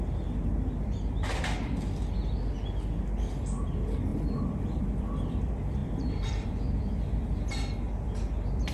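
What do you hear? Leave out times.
Outdoor background.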